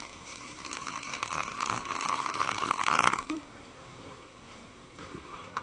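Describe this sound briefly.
A foil seasoning packet crinkling as it is squeezed and shaken, its dry flakes pattering into an instant-noodle cup.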